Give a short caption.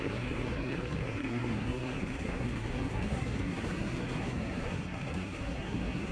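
Motorcycle engine running steadily at cruising speed, heard from on the moving bike with rushing wind on the camera microphone.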